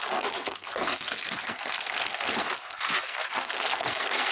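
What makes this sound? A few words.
plastic wrapper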